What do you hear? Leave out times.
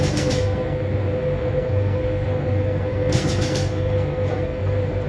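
Intracorporeal lithotripter fragmenting a urinary stone, firing in four bursts of rapid clicks.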